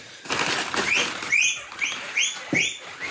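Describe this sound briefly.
Crumpled kraft packing paper rustling and crinkling as it is pulled out of a cardboard box.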